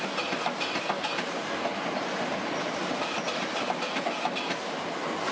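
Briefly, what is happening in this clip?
Steady mechanical din of spot welding machines for wire fan guards at work, full of rapid clicks.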